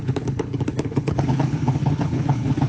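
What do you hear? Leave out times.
Drag-racing motorcycle engines running and revving hard.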